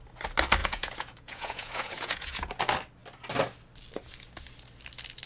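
Trading card pack wrappers being torn open and crinkled, in irregular bursts of crackling and ripping.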